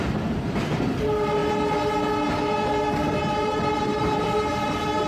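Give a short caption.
Train horn sounding in long, steady blasts.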